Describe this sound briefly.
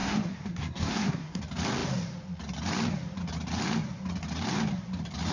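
Roots-supercharged V8 of a blown drag boat running out of the water with an uneven, loping beat.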